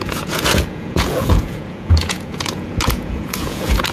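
Irregular clicks, taps and rustling as treat packets are handled and moved around in a fabric bin.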